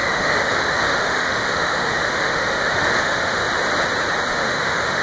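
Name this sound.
waterfall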